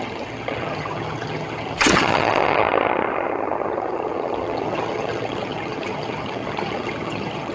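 A .54-calibre Kibler Woodsrunner flintlock rifle fires once about two seconds in: a sharp report followed by a long echo that fades over a couple of seconds. A creek runs steadily underneath.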